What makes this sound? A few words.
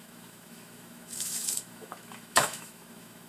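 coffee mug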